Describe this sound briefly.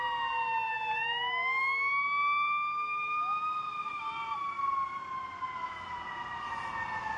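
Several fire truck sirens wailing at once, their pitches rising and falling and crossing each other.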